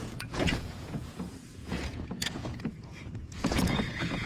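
Scattered sharp knocks and clicks of fishing gear being handled on a plastic fishing kayak, over a faint low steady hum. The knocks come a few at a time, with a louder, busier stretch near the end.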